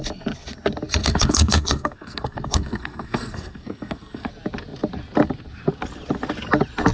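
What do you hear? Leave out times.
Irregular knocking, clicking and rattling of gear being handled.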